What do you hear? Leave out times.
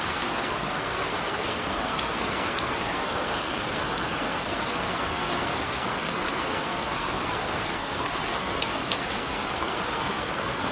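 Steady rain falling, with scattered sharp ticks of single drops striking.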